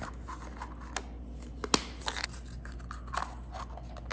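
Hollow plastic Easter egg halves clicking and tapping as they are handled and snapped shut, a few sharp clicks spread over several seconds, the loudest about two seconds in.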